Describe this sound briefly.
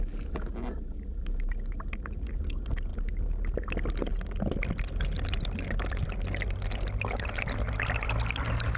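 Underwater sound picked up through a GoPro's housing as a basket-fishing rig is hauled toward the surface.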